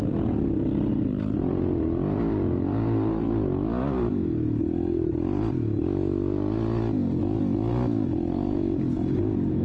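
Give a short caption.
Four-stroke pit bike engine running under a rider on a dirt track, revving up and falling back again and again as the throttle opens and closes through the gears, with occasional knocks from the rough ground.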